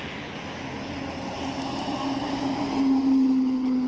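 Bus driving past: engine hum and road noise grow as it approaches and are loudest about three seconds in as it passes. The hum drops slightly in pitch as it goes by.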